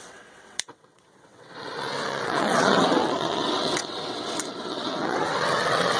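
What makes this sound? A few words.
oil burner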